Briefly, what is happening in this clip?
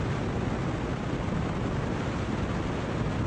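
Wind buffeting an action camera's microphone on a scooter riding at about 53 km/h: a loud, steady rushing noise that drowns out the engine.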